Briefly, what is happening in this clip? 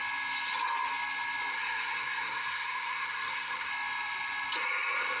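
Standing MTH RailKing Imperial Union Pacific Big Boy model locomotive, its Proto-Sound 3.0 sound system and smoke unit giving a steady whirring hum.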